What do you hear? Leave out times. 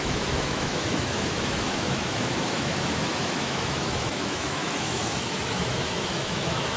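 Waterfall pouring into a shallow pool: a steady rush of falling water.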